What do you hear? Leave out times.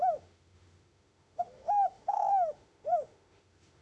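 Spotted dove (derkuku) cooing.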